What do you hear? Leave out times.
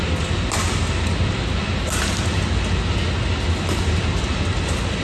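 Badminton rally.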